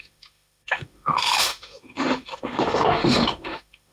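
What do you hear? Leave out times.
Close-mic mouth sounds of eating fried mullet fish: irregular crunches and wet chews with short pauses between them.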